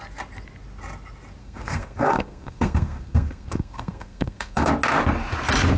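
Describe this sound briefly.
Scattered metal clicks, knocks and scrapes from a perforated aluminium chassis plate and a metal-cased switch-mode power supply being handled and moved on a workbench.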